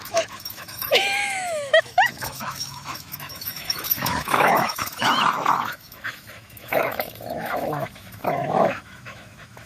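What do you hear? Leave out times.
Two dogs growling and snarling in rough bursts as they wrestle in play.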